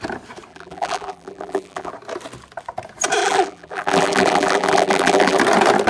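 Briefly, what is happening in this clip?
Fingers tapping, rubbing and scraping on a hollow plastic toy house, with several longer bursts of scraping and rattling as it is handled.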